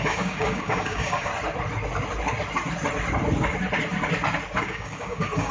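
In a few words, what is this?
passing train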